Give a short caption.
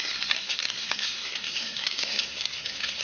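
Bacon sizzling on a portable griddle.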